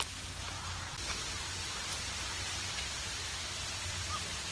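Steady low rumble and hiss of handling and wind noise on a handheld phone microphone being moved on a selfie stick through brush, with one sharp click right at the start.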